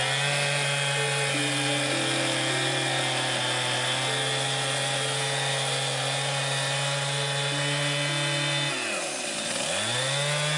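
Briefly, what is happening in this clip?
Stihl two-stroke chainsaw running at high revs as it cuts into a squared timber beam.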